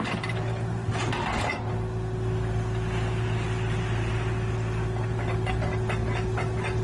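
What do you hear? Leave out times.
Mini excavator's engine running steadily under load as it hoists a steel underground oil tank out of the ground.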